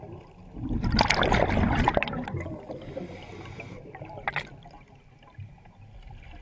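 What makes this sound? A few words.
scuba bubbles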